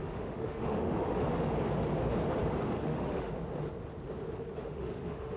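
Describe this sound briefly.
Kiha 10 rail bus running along the line: the steady drone of its diesel engine and transmission with the clicking of rail joints.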